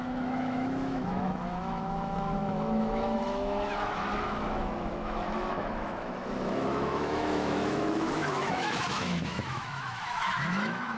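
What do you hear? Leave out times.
Drift cars sliding sideways at speed: high-revving engines rising and falling in pitch as the throttle is worked, over the continuous screech of tyres skidding and spinning.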